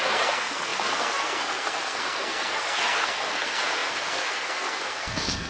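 Surf breaking and washing up a beach, a steady surging wash. Near the end it gives way to a low rumble of wind on the microphone.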